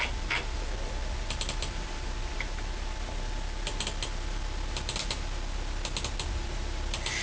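Computer mouse clicking in small clusters, several clicks coming in quick pairs like double-clicks, over a steady low hum.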